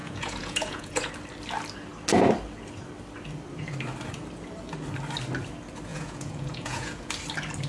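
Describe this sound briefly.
Metal spoon scraping and tapping against a stainless steel mesh sieve as soup is pressed through it, with liquid dripping and trickling into the pot below.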